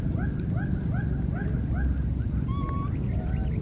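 Baby monkey crying: a quick series of short cries, about four a second, then a few longer, wavering cries near the end.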